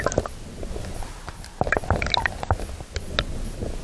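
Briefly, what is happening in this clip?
Muffled water sounds through an action camera's waterproof housing.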